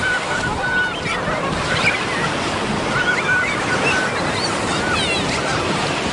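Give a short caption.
Ocean surf washing onto a beach, a steady rush of breaking waves.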